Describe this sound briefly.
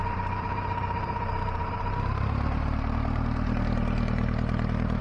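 Fishing boat's engine running steadily under way.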